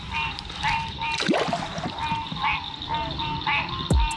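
Frogs croaking in a repeating chorus, about two short calls a second, over a steady high insect buzz. A sudden loud swish about one and a half seconds in and a low thump near the end cut through it.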